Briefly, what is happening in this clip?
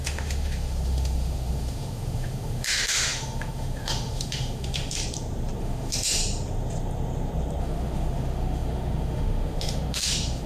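The shell of a boiled giant mantis shrimp cracking and crunching as it is broken apart by hand.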